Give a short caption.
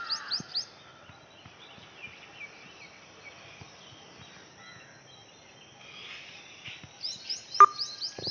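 Birds calling outdoors.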